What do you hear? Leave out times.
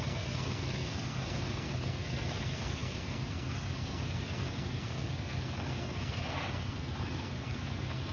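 Canadian Pacific freight train of potash hopper cars rolling steadily past, with the rumble and clatter of steel wheels on the rails over the low hum of the diesel locomotives pulling it away.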